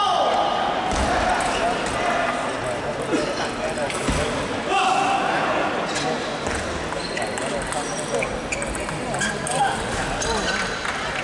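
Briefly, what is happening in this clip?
Table tennis ball knocking sharply against paddles and the table, over the chatter of voices.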